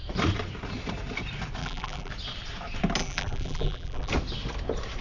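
Rustling and irregular knocking as loose cab rubbish is picked up and handled: paper feed sheets, a plastic bottle and other items. A short ringing clink comes about two and a half seconds in.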